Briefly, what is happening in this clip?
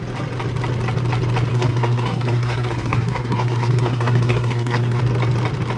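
Industrial sewing machine stitching leather boot-shaft panels: a fast, even run of needle strokes over the steady hum of its motor.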